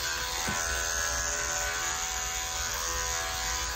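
Cordless electric dog clippers running steadily with a motor hum and buzz while clipping a Scottish terrier's coat.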